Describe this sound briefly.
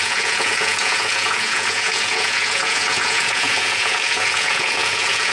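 Raw mutton pieces sizzling in hot oil with golden-brown fried onions in an aluminium pressure cooker.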